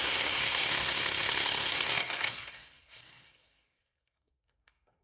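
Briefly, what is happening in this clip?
Cordless impact wrench hammering on rusty front suspension nuts.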